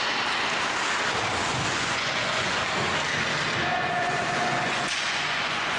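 Ice hockey rink during play: a steady, reverberant din of the game, with a sharp crack right at the start and another about four and a half seconds in.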